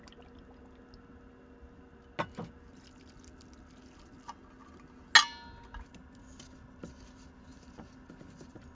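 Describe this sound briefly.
Metal measuring cups and spoons clinking against a metal mixing bowl, half a dozen sharp clinks spread through, one ringing on briefly. A steady low hum runs underneath.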